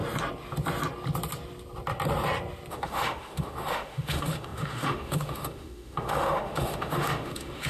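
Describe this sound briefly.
A sheet of origami paper being folded by hand: irregular small clicks and taps as fingers press and crease the paper, with short crisp rustles as the sheet is bent and flattened.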